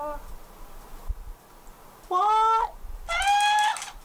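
Talking plush unicorn toy giving three short, high-pitched voice cries, each one higher than the last.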